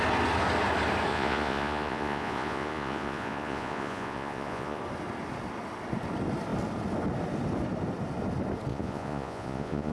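Amtrak Pacific Surfliner diesel passenger train running past on the tracks: a loud, steady rush of wheel and rail noise. From about six seconds in, a heavier, uneven low rumble comes in.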